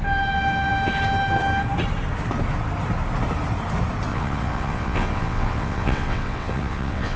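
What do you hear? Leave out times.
Steam locomotive running.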